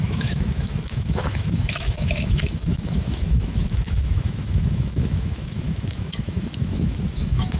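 Wood campfire burning under a skillet: irregular crackles and pops of the burning sticks over a steady low rumble of flames. A bird chirps a quick series of high notes in the background, once near the start and again near the end.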